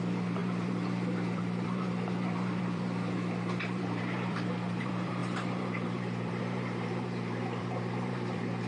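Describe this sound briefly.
Aquarium air stone bubbling steadily over the low, steady hum of the tank's pump.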